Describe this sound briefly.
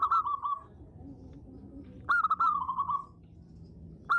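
Zebra dove (perkutut) calling over and over in its rapid staccato cooing.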